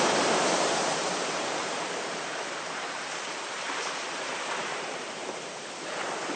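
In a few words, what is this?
ocean waves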